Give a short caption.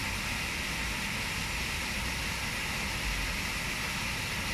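Waterfall rushing and splashing into a pool, steady throughout.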